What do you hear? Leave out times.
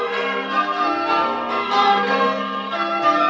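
Change ringing on a ring of eight church bells: the bells strike one after another in a steady, unbroken stream, each note ringing on under the next.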